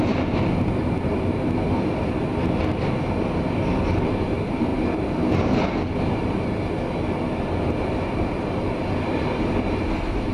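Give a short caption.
Passenger train running at speed, heard from the front cab: a steady low rumble and hum with wheels clattering over the rails.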